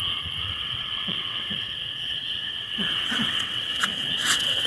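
Steady high chirring of a night insect chorus, with two brief clicks about four seconds in.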